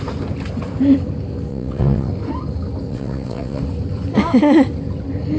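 Water sloshing and splashing in an inflatable paddling pool as a child shifts about in it, with a short vocal cry about four and a half seconds in.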